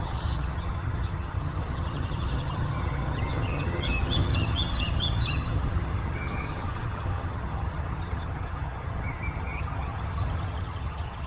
all the mornings of the ... - may 4 2013 sat
Maribor, Slovenia, 4 May 2013